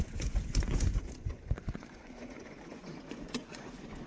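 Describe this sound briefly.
Mountain bike riding over a rough dirt and rock trail, heard from the handlebars. Wind rumbles on the microphone and the bike rattles and knocks over the bumps.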